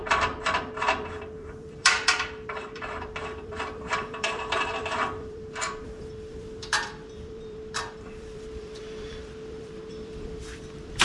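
Metal hand tools clicking as a part is taken off the lower ball joint stud of a control arm: two runs of quick sharp clicks, then a few single clicks and one louder knock near the end. A faint steady hum runs underneath.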